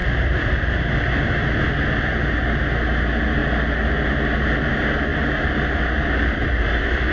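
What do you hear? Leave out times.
Heavily amplified recording.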